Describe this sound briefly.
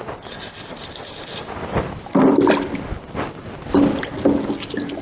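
Small stiff-bristled brush scrubbing caked dirt off an aluminium dirt-bike brake pedal.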